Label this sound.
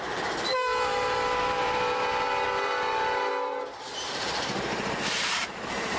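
train horn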